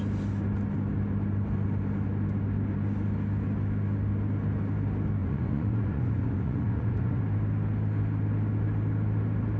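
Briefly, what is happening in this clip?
Steady drone of a car driving at highway speed, heard from inside the cabin: a constant low engine and road hum.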